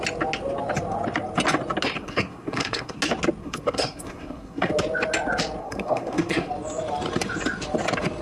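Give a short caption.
Irregular sharp metallic clicks and clinks of hand tools and small metal fittings being handled during installation work on a motorcycle.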